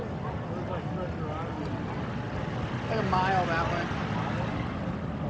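Steady low rumble of street traffic under the chatter of people close by, with one louder voice briefly about halfway through.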